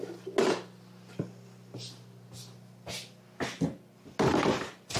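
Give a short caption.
Household items and cabinet doors being handled at a kitchen counter: a series of sharp knocks and thunks.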